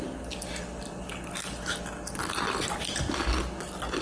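Crispy fried chicken skin crunching as it is bitten and chewed: a few sharp crackles at first, then a dense run of crunching from about halfway through.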